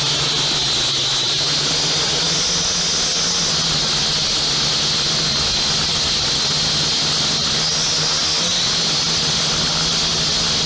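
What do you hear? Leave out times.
U818A quadcopter's electric motors and propellers whining and buzzing very loudly, heard from the drone's own onboard camera in flight. The whine steps up and down in pitch as the throttle changes.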